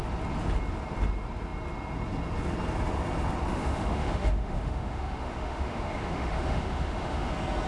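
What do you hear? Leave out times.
1970 Chevrolet truck's engine running steadily under way, heard from inside the cab with road and wind noise.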